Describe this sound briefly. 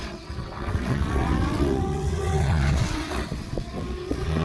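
Electric 700-size RC helicopter flying aerobatics: the rotor's pitched buzz rises and falls as it manoeuvres, with louder rushing swells of blade noise a few times as it swoops past.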